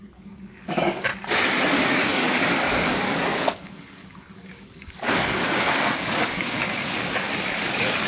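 Garden hose spray nozzle spraying water against a car's door panel and wheel, an even rushing hiss that starts and stops as the trigger is squeezed and released: a short spurt about a second in, a longer spray, a pause of about a second and a half, then spraying again.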